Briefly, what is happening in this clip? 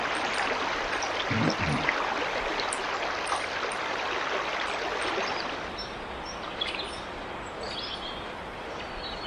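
Steady rush of river water over a shallow riffle.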